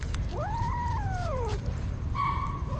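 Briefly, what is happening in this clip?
Hungry kittens meowing over and over, about four drawn-out meows that rise and fall in pitch.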